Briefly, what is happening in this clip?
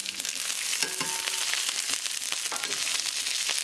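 Mustard seeds, dried red chillies and green chillies sizzling in hot coconut oil in a large kadai.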